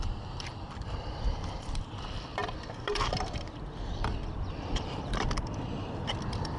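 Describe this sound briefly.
Scrap steel being pried off a magnet-fishing magnet and handled, giving a scattered series of sharp metal clinks, knocks and scrapes over a low steady rumble.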